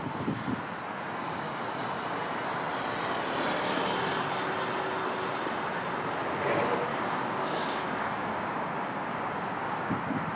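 Road traffic on a multi-lane road: a steady rush of tyres and engines, swelling as vehicles pass between about two and a half and six and a half seconds in.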